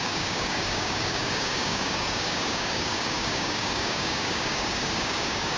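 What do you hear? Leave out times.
A mountain river in flood, swollen by violent downpours, its muddy whitewater rushing and pouring over a drop in the riverbed: a loud, steady rush of water with no change throughout.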